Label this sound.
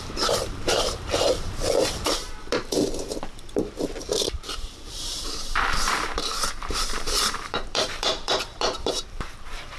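spatula scraping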